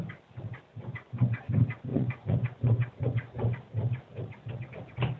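Large tailor's shears snipping lengthwise through two layers of fabric on a cutting table, a steady run of cuts about three to four a second.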